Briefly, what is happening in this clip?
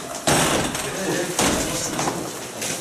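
Commotion of several voices at once.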